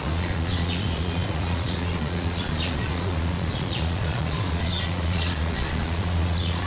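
Small birds chirping: short, high, falling chirps about two a second, some in quick pairs, over a steady low rumble.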